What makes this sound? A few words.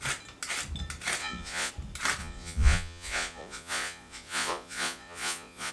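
vegetable peeler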